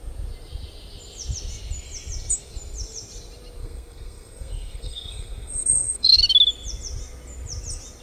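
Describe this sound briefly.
Small birds chirping: runs of quick, high, downward-sweeping chirps.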